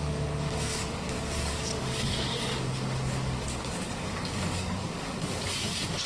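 Charcoal stick scratching and rubbing on drawing paper in a few short strokes, over a faint low steady hum. Near the end comes a louder papery rustle as the sheet is shifted on the desk.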